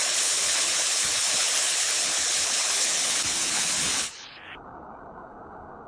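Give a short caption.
Shakuran waterfall pouring into its pool.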